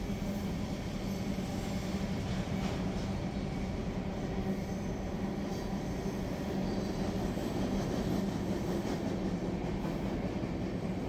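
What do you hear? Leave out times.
Freight train of tank cars and hopper cars rolling past: a steady rumble of steel wheels on rail with a low hum, and a couple of brief high wheel squeals.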